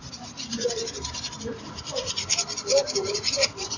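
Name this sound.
scrubbing brush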